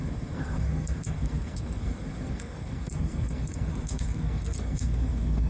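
Scattered faint clicks and ticks of small wires and connector parts being handled, over a steady low hum.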